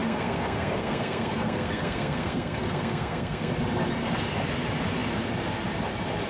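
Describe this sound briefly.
Passenger train of LHB coaches rolling past, a steady loud wheel-on-rail rumble with clickety-clack over the rail joints.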